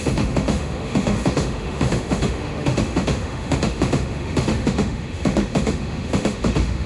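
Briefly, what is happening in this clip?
A railway train running past on the track, its wheels giving a steady, loud run of rapid knocks on the rails.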